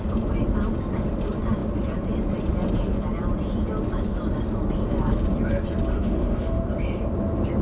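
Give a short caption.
Steady road and engine rumble heard inside a moving car's cabin.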